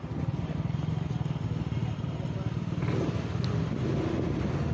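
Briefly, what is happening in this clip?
Motorcycle engine running steadily, heard from on board while riding along a street.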